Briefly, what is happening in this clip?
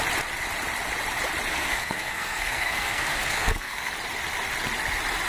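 A dense shoal of hybrid magur catfish thrashing at the pond surface as they feed on floating pellets: a steady, continuous splashing and churning of water.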